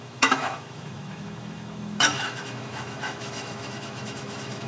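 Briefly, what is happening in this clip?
Kitchen utensils scraping and clinking against metal cookware while souffle pancake batter is prepared.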